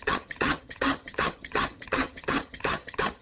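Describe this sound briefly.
Drill bit boring into the post of a diecast Hot Wheels base, drilling out the rivet.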